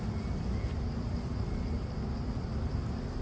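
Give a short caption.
Steady high insect drone over a low outdoor rumble.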